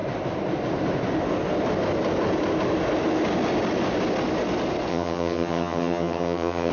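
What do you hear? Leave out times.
An EF81 electric locomotive hauling eight 205 series 500 commuter cars across a steel girder bridge.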